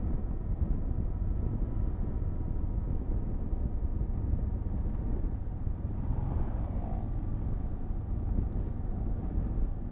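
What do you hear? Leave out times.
Kawasaki Versys 650 parallel-twin engine running at a steady cruise, heard from the rider's seat under heavy wind rumble on the microphone.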